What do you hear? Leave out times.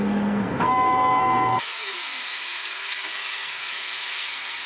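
Plustek OpticFilm 120 film scanner running a scan, its motors drawing the film holder in and moving it through. The motor whine steps between several steady pitches.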